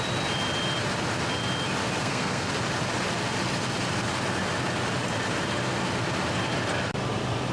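Fire hose spraying water, a steady rushing hiss, over the low steady drone of a fire engine running.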